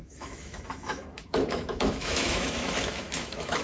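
Wooden stir stick stirring thick primer in a gallon paint can, faint scraping and small knocks of the stick against the can, growing to a steadier rasp after about a second and a half.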